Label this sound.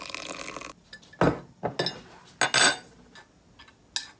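food preparation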